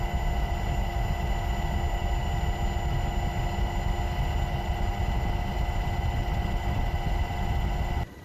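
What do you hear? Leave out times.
Aircraft engine drone heard from on board: a steady noise with several high steady whining tones.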